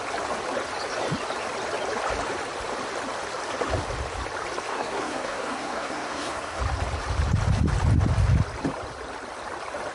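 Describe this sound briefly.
Small river water rushing and gurgling steadily through a partly removed beaver dam.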